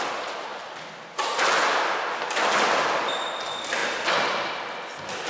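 Squash rally: the rubber squash ball is struck by rackets and hits the court walls, making about five sharp cracks roughly a second apart, each ringing on in the court's echo. Near the middle, a brief high squeak of a shoe on the wooden floor.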